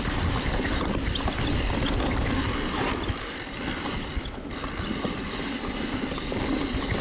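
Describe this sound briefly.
Mountain bike ridden downhill over a dirt forest trail.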